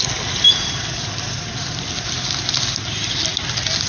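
Dry leaves crackling as two baby macaques scuffle over them, with a few sharp clicks, over a steady low rumble. A single short high chirp comes about a second in.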